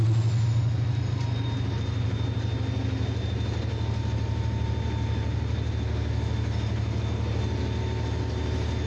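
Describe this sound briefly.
Henschel diesel locomotive's engine running steadily, a loud low drone heard inside the cab.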